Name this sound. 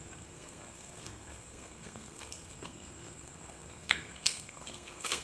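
chewing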